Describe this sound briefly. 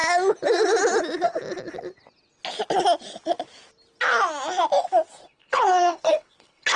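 High, childlike laughing and a baby's giggling in repeated short bursts with brief pauses between them.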